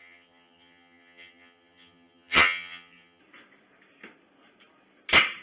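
Staple gun firing twice, about three seconds apart, each a single sharp snap as it drives a staple through chicken wire into a wooden frame.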